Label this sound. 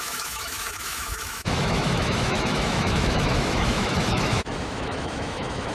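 water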